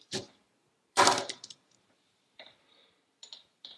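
Pen and paper handled on a table: a few scattered light clicks and taps, with one louder, sharp crackling knock a little over a second in.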